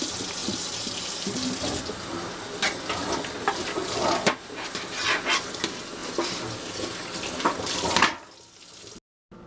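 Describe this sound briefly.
Kitchen tap running into a sink while aluminium pie pans are washed under it.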